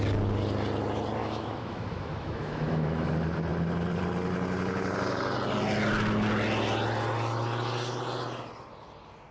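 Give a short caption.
Heavy lorries driving past one after another, their diesel engines pulling in deep tones that rise in pitch as they accelerate, with a truck horn sounding.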